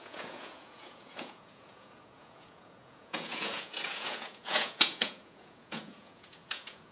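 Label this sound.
shovel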